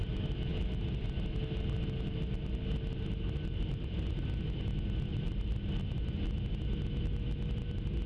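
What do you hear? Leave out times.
Steady jet airliner cabin noise heard from a window seat near the wing: an even engine hum and rush of air with a few steady whining tones held throughout, as the aircraft flies on approach.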